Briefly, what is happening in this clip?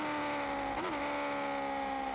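2016 Aprilia Tuono V4 1100 Factory's V4 engine at full track pace, heard from on board, breathing through a baffled Austin Racing GP1R slip-on can. The engine note rises and falls with the throttle, with short breaks at gear changes and two stretches where it drops lower while slowing for corners.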